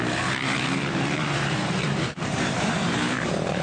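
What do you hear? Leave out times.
Motocross dirt bike engines revving hard and easing off again and again as the bikes race round the dirt track.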